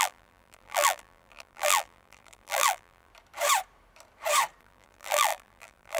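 Round chainsaw file rasping across a steel chain cutter in one-direction push strokes, sharpening the tooth. Eight strokes a little under a second apart, each a short rasp that slides down in pitch.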